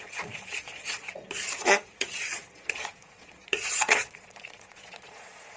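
Steel spoon stirring and scraping thick masala paste around a metal kadhai, with irregular scrapes and clinks against the pan, the loudest about two and four seconds in. After that a faint steady sizzle of the masala frying in mustard oil, cooked until the oil separates.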